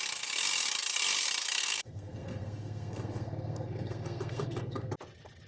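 Hay winch being worked, its ratchet pawl clicking. A steady low engine hum comes in abruptly about a third of the way through and lasts about three seconds, then the clicking goes on more quietly.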